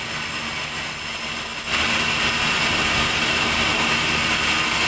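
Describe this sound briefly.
Large vertical band saw cutting timber. A high-pitched cutting sound with the blade in the wood alternates with a quieter sound of the blade running free.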